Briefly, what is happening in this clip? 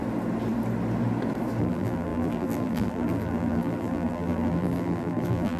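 Steady low mechanical hum of a running room appliance, with a few faint ticks over it.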